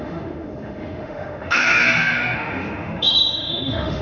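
Gym scoreboard horn sounding once, loud, about two seconds in and fading over a second or so, the signal that ends a timeout; a referee's whistle blows briefly near the end.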